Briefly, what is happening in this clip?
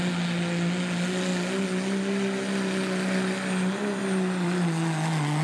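Diesel 4x4 pickup making a sled pull.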